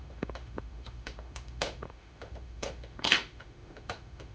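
Scissors snipping and a small plastic toy capsule and its wrapper being handled: scattered light clicks and ticks, with two short louder rustles of plastic, the louder a little over three seconds in.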